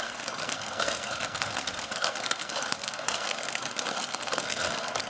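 TNT Fireflies ground fountain firework spraying sparks: a steady hiss thick with fine crackles.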